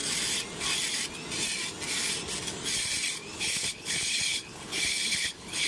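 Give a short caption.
Handheld rotary tool with a small burr grinding out a broken steel bolt stuck in an aluminium engine case. It runs as a steady high whine with scraping, broken by many short dips as the bit is pressed on and lifted off.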